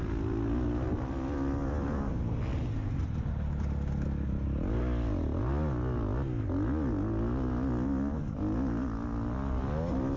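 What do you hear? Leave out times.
KTM motocross bike engine revving up and down again and again as the rider accelerates, shifts and backs off around the track, heard close from the rider's helmet.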